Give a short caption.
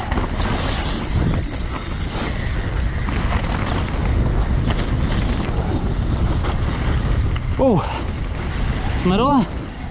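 Wind rushing over a body-mounted action camera's microphone as a Rose Soul Fire freeride mountain bike descends a rooty dirt trail, with the tyres rolling and the frame and chain rattling over small bumps. The noise is steady, with many small knocks along the way.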